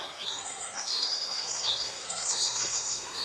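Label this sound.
birds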